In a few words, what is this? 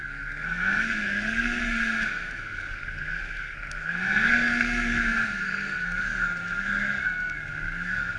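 snowmobile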